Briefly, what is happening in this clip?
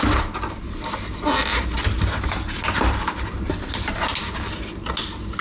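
A cardboard box of dry lasagna sheets is torn open and handled.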